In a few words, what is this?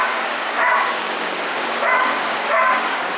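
dog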